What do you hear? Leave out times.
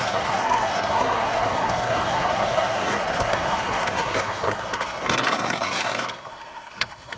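A 1992 gas E-Z-GO golf cart's engine running under load while the cart pushes snow with its front plow.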